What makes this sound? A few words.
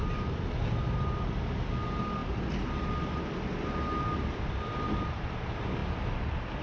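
reversing alarm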